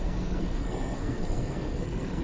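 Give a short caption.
Steady rumble and hiss of an Underground station, with a train running through it, echoing in the concourse.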